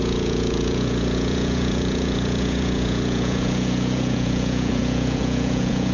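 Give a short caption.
Craftsman two-stage snowblower's single-cylinder engine running steadily under load, with the rush of the auger and impeller throwing snow. The engine's pitch shifts slightly a couple of times as the load changes.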